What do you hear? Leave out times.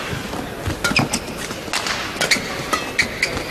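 Badminton rally.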